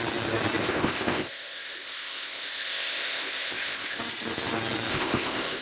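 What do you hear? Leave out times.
Handheld angle grinder running and grinding a metal part.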